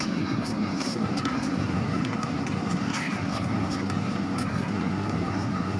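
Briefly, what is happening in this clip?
Crawler excavator's diesel engine running steadily, with a steady high whine over the engine hum and scattered sharp knocks and clatter.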